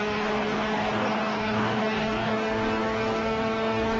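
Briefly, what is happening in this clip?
Thunder Tiger Raptor RC helicopter's nitro glow engine and rotor running loud and close, picked up by a camera mounted on the helicopter's frame. The steady engine note drifts slightly up and down in pitch as the helicopter flies.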